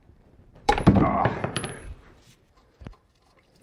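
A sharp metallic clank with a short ringing rattle about a second in: a steel tool striking the Caterpillar D315 diesel engine's housing as the fuel filter housing drain is worked loose. A single faint click follows near the end.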